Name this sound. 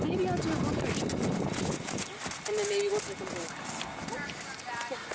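horse hooves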